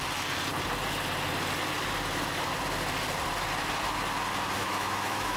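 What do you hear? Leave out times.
A pickup truck doing a burnout on wet pavement: the engine runs hard with the rear tyres spinning and screeching.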